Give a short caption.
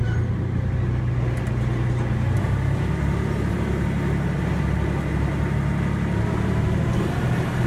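Steady low rumble of a moving train's running noise, heard from on board as it rolls along.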